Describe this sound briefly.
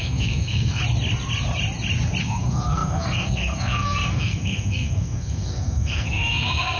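Field ambience.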